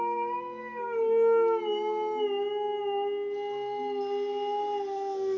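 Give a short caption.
Husky puppy howling.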